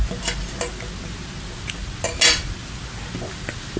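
Light clicks and taps of small hand tools, such as a small crochet hook, handled on a table while a yarn tail is finished off. About half a dozen faint ticks are scattered through, with one much louder sharp clack about halfway through.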